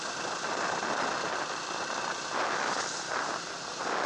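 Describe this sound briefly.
Dirt bike engine running while being ridden, heard from the bike itself.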